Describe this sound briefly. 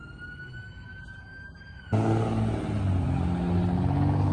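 A siren wailing, falling slowly in pitch.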